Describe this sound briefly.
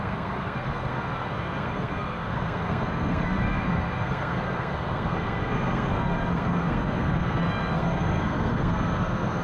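Wind gusting on the microphone over a steady distant rumble from an approaching freight train.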